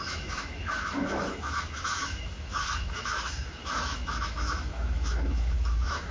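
Felt-tip marker writing on paper: faint, short scratching strokes one after another as letters are written out by hand.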